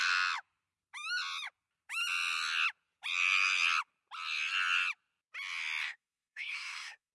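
Chimpanzee screaming: seven high-pitched screams in a row, each under a second long, with short gaps between them.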